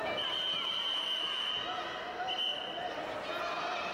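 Referee's whistle: one long blast of about a second and a half, then a short one, over crowd chatter. It is the referee stopping the action as the wrestlers go down to the mat.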